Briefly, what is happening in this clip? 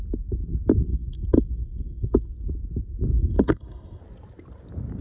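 Underwater audio from a camera submerged in a rocky saltwater tide pool: a muffled, low sloshing rumble broken by a dozen or so sharp clicks and knocks.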